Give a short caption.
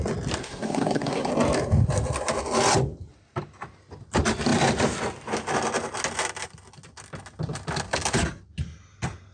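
A plastic dash cap scraping and rubbing over an old cracked truck dashboard as it is pushed, slid and lifted during a trial fit. The rubbing comes in long rough stretches with short pauses, and a few sharp knocks come through.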